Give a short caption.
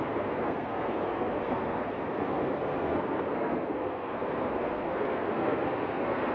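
Erupting volcano on La Palma, Canary Islands: the steady, dense rushing noise of lava fountaining and gas jetting from the vent.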